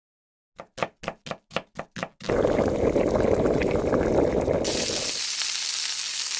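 A quick run of about eight knocks, a knife chopping on a cutting board, followed by food sizzling in a hot pan. The sizzle turns hissier about four and a half seconds in and fades out near the end.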